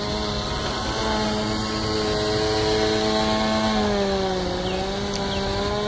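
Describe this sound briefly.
Motor and propeller of a radio-controlled paracopter flying overhead.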